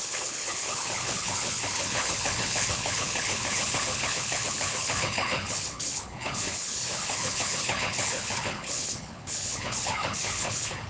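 Airless paint spray gun on an extension pole hissing as paint sprays from its tip: one long pass of about five seconds, then a series of short bursts as the trigger is pulled and released.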